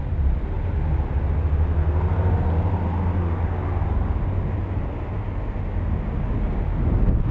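Low, steady rumble of car traffic, engines and tyres on a wet road, mixed with wind buffeting the microphone of a moving bicycle's camera.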